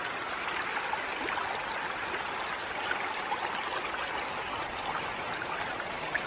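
Running water trickling steadily, like a small stream or pond outflow.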